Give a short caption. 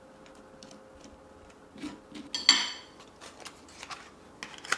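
A table knife scraping and clicking as it spreads cream cheese over a slice of crusty bread on a plate.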